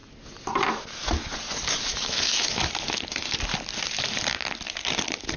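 Packing materials being handled as a parcel is unpacked: rustling and crinkling of a foam packing sheet, cardboard and paper, with many sharp crackles. It starts after a brief lull.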